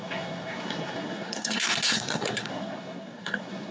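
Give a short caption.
Typing on a computer keyboard.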